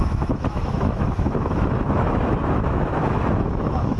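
Skydiving aircraft's engine and propeller running on the ground, a loud steady noise with gusts of prop wash buffeting the microphone.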